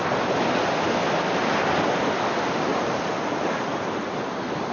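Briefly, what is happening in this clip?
Ocean waves washing.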